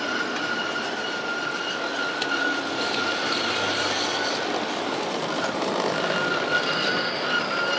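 Model railway locomotive running along its track, a steady motor whine over the running noise of its wheels on the rails.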